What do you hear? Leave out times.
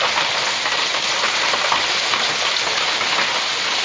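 Heavy rain mixed with small and medium hailstones pelting terracotta tile roofs: a steady, dense hiss full of fine ticks.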